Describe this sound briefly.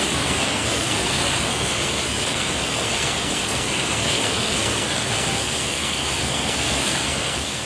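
Hail falling on a roof.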